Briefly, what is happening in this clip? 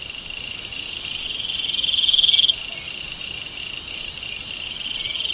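Night insects calling.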